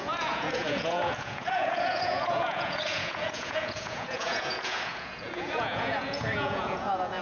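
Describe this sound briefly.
A basketball bouncing on a gym's hardwood floor in a series of knocks as players move up the court, with shouting from spectators and players echoing around the hall.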